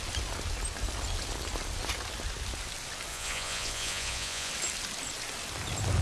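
Heavy rain falling steadily and splashing on hard surfaces. A deep low rumble fades in the first couple of seconds and swells again near the end.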